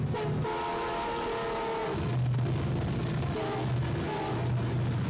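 A passing train's locomotive horn blowing loud and close: a short blast, then a longer blast ending about two seconds in. After that comes the steady drone of the locomotive engine and the continuous rumble of the train going by.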